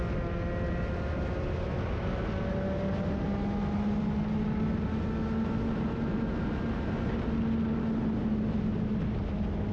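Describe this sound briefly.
IAME KA100 100cc two-stroke kart engine running hard at high revs on a hot lap.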